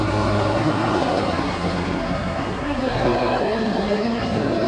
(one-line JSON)
{"title": "Lida, Belarus, at the church", "date": "2015-08-01 08:40:00", "latitude": "53.89", "longitude": "25.30", "altitude": "145", "timezone": "Europe/Minsk"}